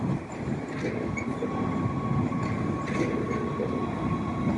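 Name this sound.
train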